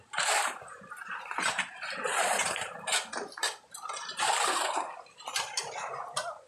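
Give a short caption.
Metal shovels and hoes scraping and clinking irregularly against gravel and stones in shallow running muddy water, with splashing as the mud is dragged.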